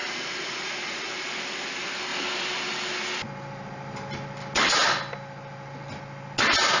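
A steady hiss, then, after a cut, a pneumatic nail gun firing twice, about two seconds apart, each shot a short sharp bang, as aspen tongue-and-groove boards are nailed to the wall.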